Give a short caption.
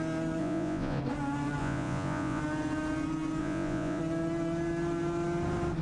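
Mazda RX7 race car's rotary engine heard from inside the cabin.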